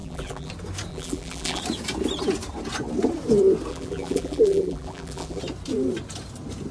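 Domestic pigeons cooing in their loft: a run of wavering coos starting about two seconds in, over scattered light clicks.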